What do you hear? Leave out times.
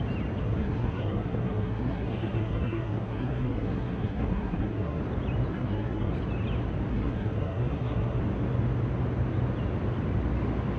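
Steady outdoor city ambience: a broad hum of distant traffic.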